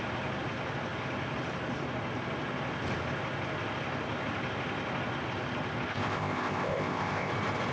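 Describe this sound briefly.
Steady engine rumble of idling fire trucks at a street scene, changing abruptly at each cut.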